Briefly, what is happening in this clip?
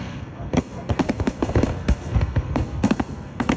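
A dense barrage of aerial fireworks shells bursting, many sharp bangs and crackles in quick succession, coming in several waves with brief lulls between them.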